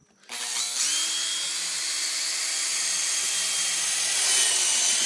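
Cordless drill boring a hole into a coconut shell. The motor starts under half a second in, its whine rising briefly as it comes up to speed, then runs steadily under load.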